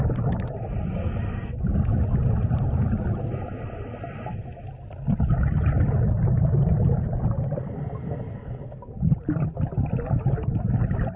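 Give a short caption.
Scuba regulator breathing heard underwater.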